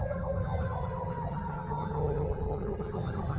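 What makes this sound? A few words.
fire siren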